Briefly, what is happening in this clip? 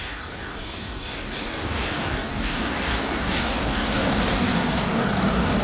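Jet airliner flying over.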